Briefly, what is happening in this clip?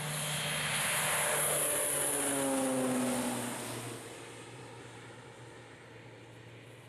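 Cessna 208 Caravan's PT6A turboprop engine running on the ground.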